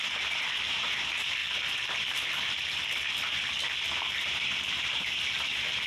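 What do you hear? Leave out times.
Tinapa (smoked fish) frying in hot oil in a wok: a steady, crackling sizzle that slowly dies down.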